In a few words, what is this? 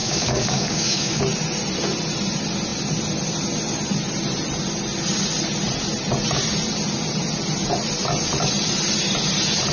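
frying pan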